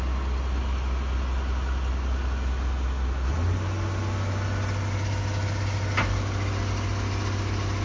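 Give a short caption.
Steady low rumble of a vehicle engine running, heard from inside the vehicle.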